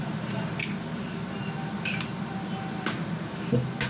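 Raw egg being cracked by gloved hands and its shell pulled apart over a plate: a few sharp little clicks of shell and a louder knock near the end, over a steady low hum.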